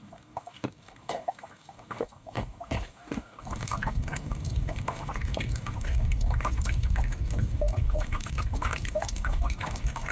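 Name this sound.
water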